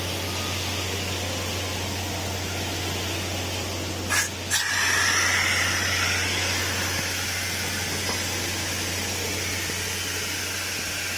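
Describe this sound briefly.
Steady low hum and noise of running machinery.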